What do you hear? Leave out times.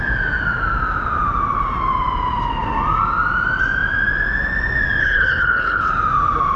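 Emergency vehicle siren on a slow wail.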